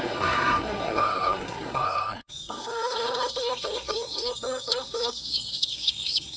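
Truck reversing beeper beeping at an even pace over engine rumble. About two seconds in it cuts to birds chirping and calling.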